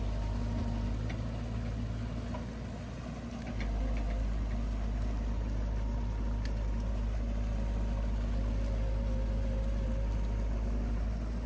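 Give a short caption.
Excavator's diesel engine running steadily over the rush of muddy water pouring through a freshly dug drainage canal.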